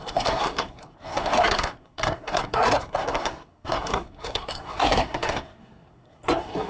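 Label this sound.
VCR mechanism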